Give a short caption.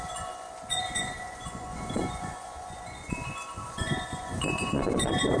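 Wind chimes ringing, many overlapping bell-like tones sounding and dying away.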